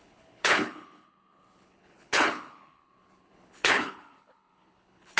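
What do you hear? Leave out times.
A 2x4 swung hard into a ribbed aluminum hurricane storm panel in an impact test.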